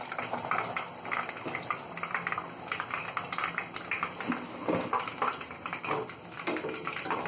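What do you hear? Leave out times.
Hot oil crackling and sizzling as battered chicken pieces deep-fry in a kadai, with occasional scrapes and taps of a wire skimmer against the pan as pieces are lifted out.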